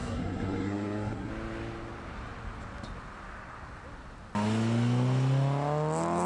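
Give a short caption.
Tuned cars' engines and exhausts accelerating away in several short cuts. A car pulls off with its pitch rising.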